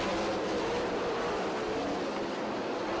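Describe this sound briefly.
A pack of 410 winged sprint cars' methanol V8 engines running at racing speed on a dirt oval: a loud, steady, dense engine sound whose pitch wavers up and down as the cars go through the turns and along the straight.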